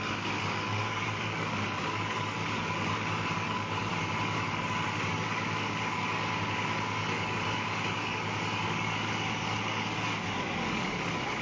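Diesel engines of Farmtrac tractors running steadily at idle. The low engine note drops away about ten and a half seconds in.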